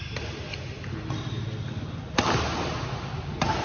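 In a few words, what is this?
badminton rally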